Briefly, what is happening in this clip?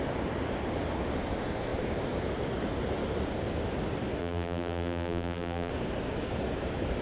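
Water pouring over a low concrete spillway weir: a steady, unbroken rush of falling water.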